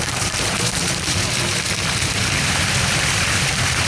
Siemianowice Śląskie, market square, but no market takes place here. Sound of the fountain
(Sony PCM D50)